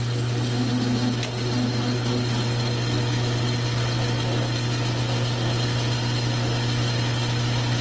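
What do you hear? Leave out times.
South Bend metal lathe starting up after a few clicks and knocks.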